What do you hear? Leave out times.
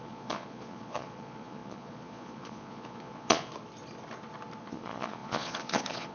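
Action-figure box of cardboard with a clear plastic window being handled.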